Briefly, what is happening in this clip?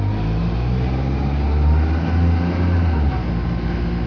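Dennis Dart single-deck bus's diesel engine pulling hard under acceleration, heard from inside the passenger saloon. The deep engine note climbs slowly.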